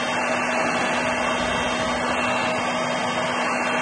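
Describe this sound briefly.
Electric heat gun switched on with a click.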